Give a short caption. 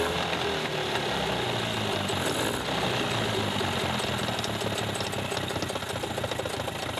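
Mercury 25 hp two-stroke outboard running on test with its freshly rebuilt carburettor.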